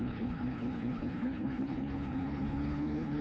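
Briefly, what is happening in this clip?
Dirt bike engine running at part throttle from the rider's seat, its pitch rising and falling a little as the throttle is worked.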